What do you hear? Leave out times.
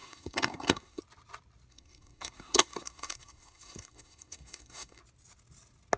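Glitter washi tape being peeled off its roll, torn and pressed onto a paper planner page, with scattered paper rustling and sharp little clicks.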